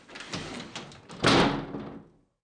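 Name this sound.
door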